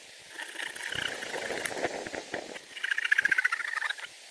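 Hand saw cutting a log: two rasping strokes of rapid ticks, one about a second in and a louder one about three seconds in.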